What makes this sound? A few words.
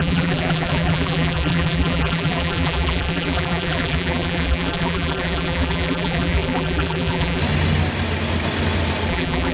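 car engine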